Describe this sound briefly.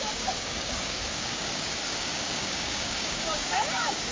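A waterfall pouring onto rocks and a shallow pool: a steady, even rush of falling water. A few brief high voices break in over it now and then.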